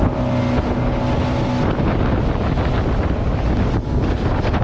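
Motorboat running at speed: a steady engine hum under loud wind buffeting the microphone and water rushing from the hull's spray. The engine's tone fades about two seconds in, leaving mostly wind and water noise.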